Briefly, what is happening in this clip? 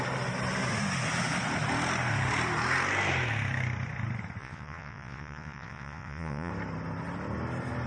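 Off-road quad bike and UTV engines revving, their pitch rising and falling as the vehicles work through the trail.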